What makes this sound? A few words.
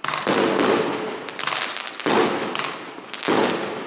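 fireworks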